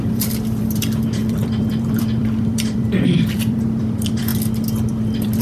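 Close-miked eating sounds from a person chewing seafood boil: scattered wet clicks and lip smacks. A short hummed 'mm' comes about three seconds in. A steady low hum runs underneath.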